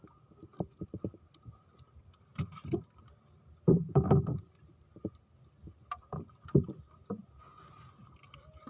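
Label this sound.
boat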